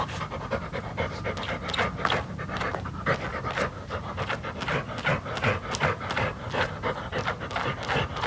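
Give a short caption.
Golden retriever panting rapidly and rhythmically while it noses at a crab.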